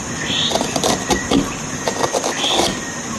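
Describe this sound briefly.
Small gouge of a Flexcut Carvin' Jack folding carving tool cutting into a weathered wood block.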